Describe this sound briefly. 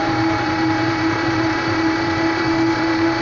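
Electric meat grinder's motor running with a steady whine while its auger grinds peach pieces.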